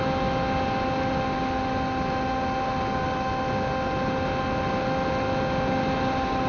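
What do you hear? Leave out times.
RC plane's motor and propeller, heard from the onboard camera, with a steady whine and rushing wind.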